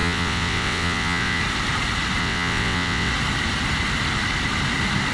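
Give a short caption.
A small stream bubbling and flowing steadily.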